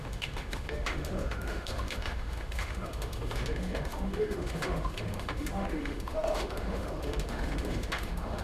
drops (and brick) dripping from a damaged old roof onto different kind of things - pipes, stones, jars, toad - human and sheep voices from afar
Maribor, Slovenia, 31 October 2012, 16:08